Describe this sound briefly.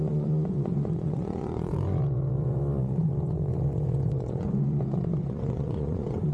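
Honda ATV engine running under way, its pitch rising and falling over and over as the throttle is opened and eased off.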